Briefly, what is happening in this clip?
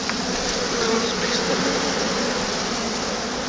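Honeybees buzzing in an open hive.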